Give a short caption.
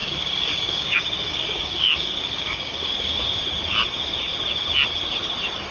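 Night chorus of crickets trilling steadily, with frogs calling now and then.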